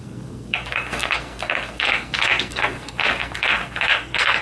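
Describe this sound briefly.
A wooden wood-therapy (maderotherapy) roller rolled quickly back and forth over the body, its wooden segments clacking in a dense run of clicks in rapid strokes.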